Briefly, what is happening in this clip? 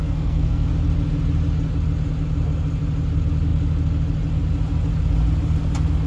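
Jeep engine running steadily at low revs while crawling slowly along a rock trail.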